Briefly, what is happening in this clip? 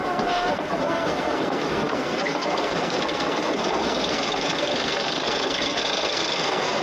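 Wooden roller coaster train rolling onto and up the chain lift hill.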